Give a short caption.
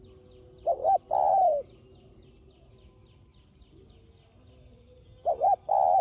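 Spotted dove cooing.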